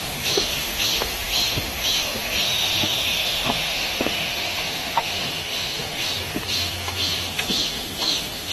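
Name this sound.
insects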